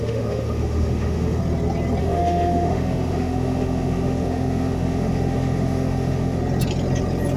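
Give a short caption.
Wacker Neuson ET20 mini excavator's diesel engine running steadily, heard from inside the cab.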